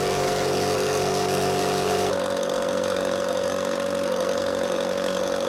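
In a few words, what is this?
air compressor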